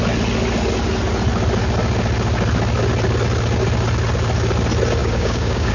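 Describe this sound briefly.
Gasoline engine of a Miller Big 20 welder running steadily at a fast idle. It is idling too high, well above its 1,200 RPM idle spec.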